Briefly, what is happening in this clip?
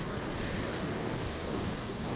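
Sea surf: waves breaking and foam washing up the sandy beach in a steady, even rush.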